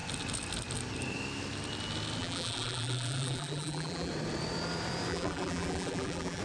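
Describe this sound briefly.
Kawasaki GPZ900R inline-four motorcycle engine under way at road speed, under heavy wind rush on the microphone.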